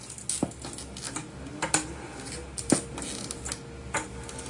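Sharp clicks and ticks at irregular intervals, roughly two a second, over a low steady hum.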